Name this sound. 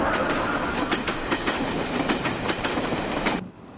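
train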